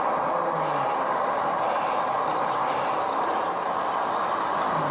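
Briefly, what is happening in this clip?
Radio-controlled model construction machines running: a steady mechanical whirring from their drives and gears, with a few faint clicks.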